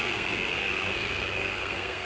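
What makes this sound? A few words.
reciprocating saw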